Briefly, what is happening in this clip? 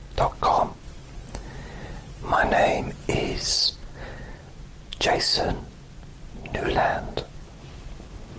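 Soft whispered speech in short phrases with pauses between them.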